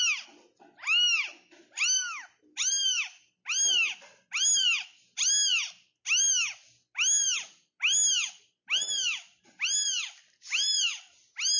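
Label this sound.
kitten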